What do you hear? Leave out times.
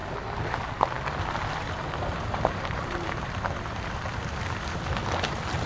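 SUVs rolling slowly along a gravel road.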